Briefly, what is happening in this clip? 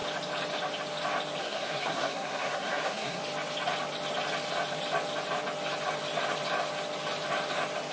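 Marine sump aquarium running: a steady rush of circulating water with a constant pump hum underneath.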